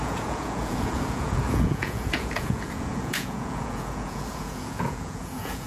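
A few light clicks and knocks of a fuel bottle and the small fuel tank of a model diesel engine being handled, with a steady low rumble behind them.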